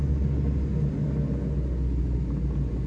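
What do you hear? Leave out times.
Steady low rumble of a car's engine and tyres heard from inside the cabin while driving on a wet road.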